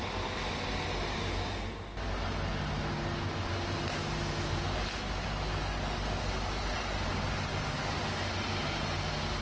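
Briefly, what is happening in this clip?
Mobile crane's diesel engine running steadily under a broad hiss.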